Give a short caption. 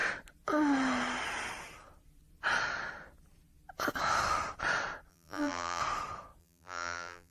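A person breathing heavily.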